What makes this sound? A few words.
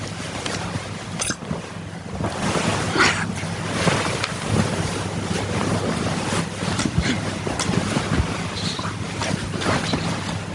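bedding rustle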